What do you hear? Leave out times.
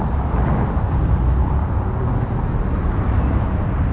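Riding noise from a Zero 10X electric scooter moving over pavement: wind buffeting the microphone, with tyre and road rumble.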